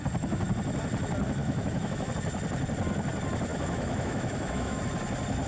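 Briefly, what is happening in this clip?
Boeing CH-47 Chinook tandem-rotor helicopter lifting off and hovering low, its two rotors beating rapidly under a steady high turbine whine.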